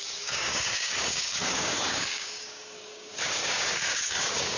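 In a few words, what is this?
steam vacuum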